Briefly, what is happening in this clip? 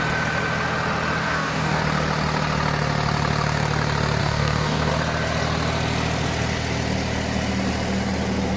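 Deutz-Fahr Agrolux tractor's diesel engine running steadily under load, driving a rotary tiller that churns soil and chopped banana stalks.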